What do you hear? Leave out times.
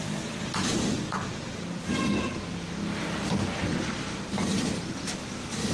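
Cleaver chopping chicken pieces on a wooden stump chopping block: a long series of sharp knocks at an irregular pace, closer together in places, over a steady background hum.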